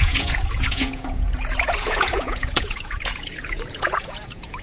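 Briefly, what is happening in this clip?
River water sloshing and trickling around a person wading waist-deep, with small splashes.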